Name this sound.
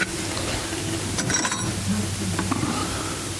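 pouring liquid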